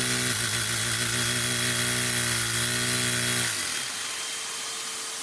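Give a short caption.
Lego single-cylinder vacuum engine running fast with a buzzing note, its speed sagging and recovering several times as the transmission's gears are shifted.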